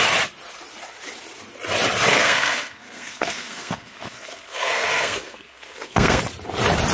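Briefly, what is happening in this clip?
Tarp fabric rustling and crinkling in several short bursts as it is unfolded and shaken out.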